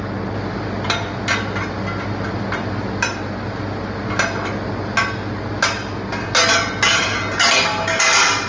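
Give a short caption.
Hollow metal tubes of a laundry organizer frame knocking and clinking as they are handled and fitted together: scattered single knocks.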